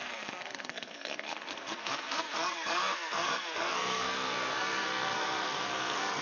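Two-stroke chainsaw engine running loud, the throttle blipped in quick revs, then held at full revs for about two and a half seconds, then blipped again near the end.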